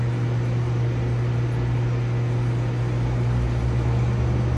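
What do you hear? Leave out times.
Steady low hum of aquarium equipment running.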